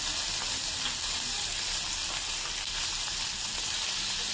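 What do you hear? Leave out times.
Two pieces of hilsa fish sizzling steadily in hot oil in a wok, a light fry before the fish is mashed into bharta.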